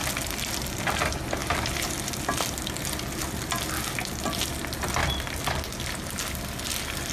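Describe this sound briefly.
Small dried anchovies frying in oil in a nonstick pan: a steady sizzle full of small crackling pops, with a wooden spatula stirring and scraping them around.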